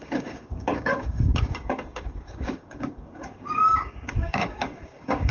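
Clicks, knocks and scraping as the old window weather strip and its retaining clips are pried out along the top of a Vauxhall Viva door, with a brief squeak about three and a half seconds in.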